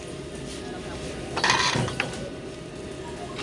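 Phone being handled close against clothing, with a loud rustling scrape about one and a half seconds in and a few sharp clicks, over the background murmur and clinks of a busy supermarket.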